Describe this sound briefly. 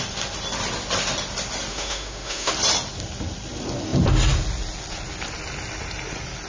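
Idli-batter bondas deep-frying in hot oil in an iron kadai, a steady sizzle.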